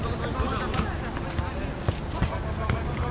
Soundscapes > Urban
Soccer Practice and Church Bells
Local soccer field during practice with players shous, ball kicks and background chatter. After few minutes church bell ring close by, blending naturally with the outdoor atmosphere. Recorded on Zoom H4n Pro (stock mics)
ambience, bells, church, field, football, kids, outdoor, play, practice, reverb, shouting, soccer